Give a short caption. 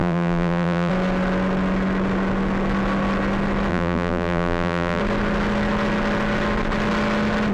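A race car's engine heard from inside the cabin, held at high revs on a hillclimb run.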